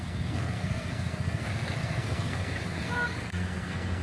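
Suzuki V-Strom SX's 250 cc single-cylinder four-stroke engine running steadily as the motorcycle rolls slowly at low speed.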